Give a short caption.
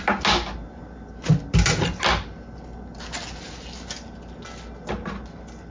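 Sharp knocks and clicks of a kitchen knife against a plastic cutting board as bok choy is cut and the knife is set down.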